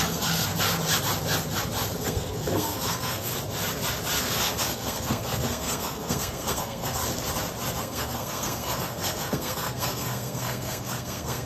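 A hand rubbing acrylic paint across a stretched canvas in quick, repeated strokes, a steady scrubbing sound.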